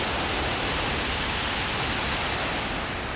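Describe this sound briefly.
Coupled E5-series and E6-series Shinkansen (Hayabusa and Komachi) passing through the station at about 308 km/h.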